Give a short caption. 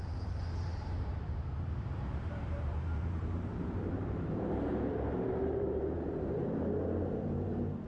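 Busy city street traffic: cars and buses running along a multi-lane avenue, a steady rumble of engines and tyres.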